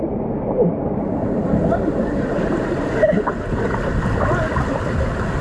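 Water rushing and splashing around an inflatable raft as it slides down a water-slide channel, a steady rush that gets hissier about two seconds in.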